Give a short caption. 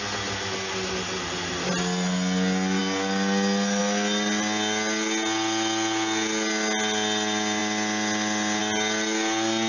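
Tuned 94 cc reed-valve two-stroke engine of a Hercules Ultra II, fitted with an experimental exhaust, running on a roller dyno in sixth gear.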